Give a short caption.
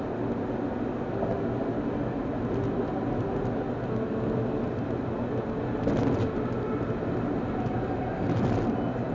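Steady engine and tyre-and-road noise heard inside a car's cabin at freeway speed.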